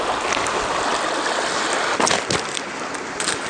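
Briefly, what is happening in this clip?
A shallow river running steadily over rocks, with water trickling and splashing as a cloth filter bag is soaked and drains.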